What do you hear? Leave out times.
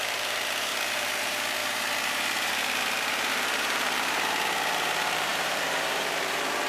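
Kubota compact tractor's diesel engine running steadily as the tractor moves slowly along, an even drone that does not change pitch.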